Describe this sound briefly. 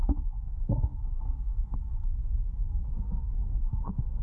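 Muffled underwater rumble picked up by an action camera in its waterproof housing while the diver moves along a riverbed, with many small knocks and clicks from the housing and the spear.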